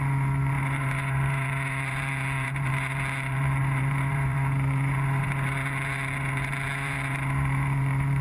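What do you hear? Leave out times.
Small unmanned aircraft's motor and propeller running steadily at a near-constant pitch, heard loud and close from the camera carried on board.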